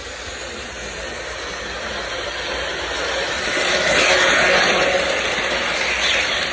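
Bachmann model train running along the track, its running noise growing louder as it approaches, loudest about four seconds in as the cars pass close by, then easing off.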